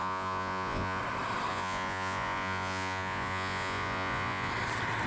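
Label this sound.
road traffic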